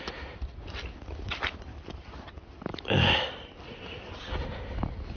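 A single loud sniff about three seconds in, over faint scattered rustles and steps.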